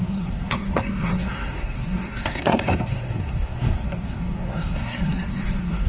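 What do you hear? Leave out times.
Metal tools being handled and clinking: a few single sharp clicks.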